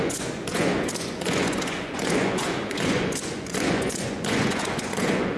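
An unarmed drill team striking in unison: a string of sharp slaps and thuds, about two a second, echoing off a gymnasium's hard walls. The strikes stop about five seconds in as the team comes to rest.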